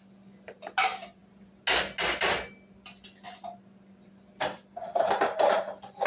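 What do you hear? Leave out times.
Metal utensil scraping and knocking against soup cans and a pot while condensed soup is emptied out.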